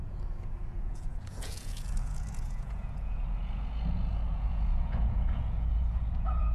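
Strong wind buffeting the microphone: a steady low rumble that grows stronger about halfway through.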